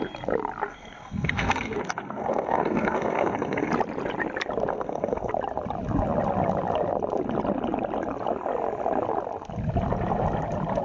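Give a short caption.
Underwater scuba sound: a diver's regulator breathing, with exhaled bubbles gurgling past in surges a few times over a steady watery wash.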